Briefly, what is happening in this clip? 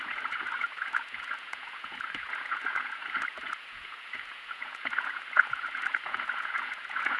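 Paddle strokes and water moving around a Red Paddle Co 12'6" Explorer inflatable stand-up paddleboard on a calm river. It is sped up eightfold with the video, so it comes as a fast, high chatter of water with many small clicks.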